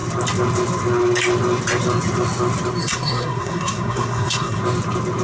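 A person eating with a spoon from a plate: quiet chewing and mouth sounds with a handful of light clicks scattered through, over a faint steady hum.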